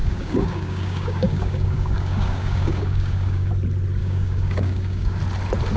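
Kayak afloat on the sea: water lapping at the hull, with a few short, light knocks against it over a steady low hum.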